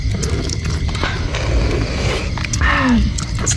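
People eating boiled balut (fertilised duck eggs): soft slurping of the broth from the opened shells, with small clicks and crackles of eggshell being cracked and peeled.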